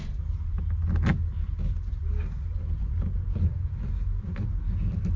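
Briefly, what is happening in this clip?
Rear interior side panel of a 1972 VW Beetle being knocked into place by hand against the body.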